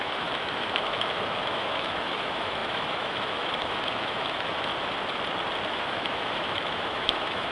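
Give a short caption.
Steady outdoor hiss picked up by a trail camera's microphone.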